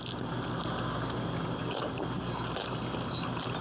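Steady background noise with a low hum, broken by a few light clicks of tableware at the table.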